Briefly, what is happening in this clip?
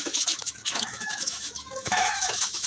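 A chrome angle valve being screwed by hand into a threaded wall fitting, giving light metal clicks and scrapes, with a few short high squeaks.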